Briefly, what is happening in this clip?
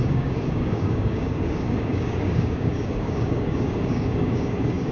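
Steady rumble and rattle of a long container freight train's wagons rolling past close by on the next track.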